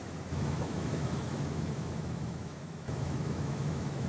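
Room tone: a steady low hum and hiss of background noise with no distinct event.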